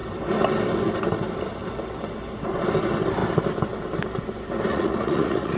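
Steamed milk pouring from a stainless steel frothing pitcher into coffee in a glass mug: a soft, steady pour.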